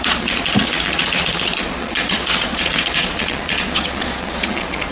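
Typing on a computer keyboard: a quick run of keystrokes for about two seconds, then scattered key presses that thin out and stop near the end.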